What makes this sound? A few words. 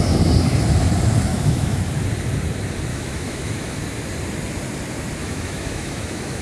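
waterfall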